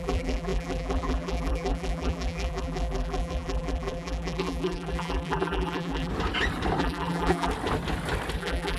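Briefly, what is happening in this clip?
Caterpillar 434E backhoe loader's diesel engine running under load while the backhoe arm digs through rubble and stones.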